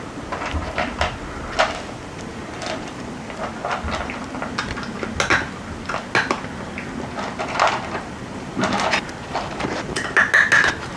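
Cat eating from a plastic bowl: irregular clicks and smacks of chewing and of the bowl being knocked, with a quick run of louder clicks near the end.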